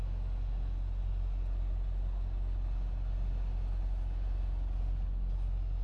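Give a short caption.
Semi-truck diesel engine running at low speed, heard from inside the cab as a steady low drone.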